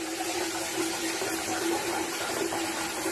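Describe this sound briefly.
Shower running, a steady hiss of water spraying onto a tiled shower floor.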